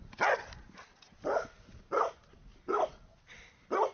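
A long-haired dog barking: five single barks, about one a second, the first the loudest.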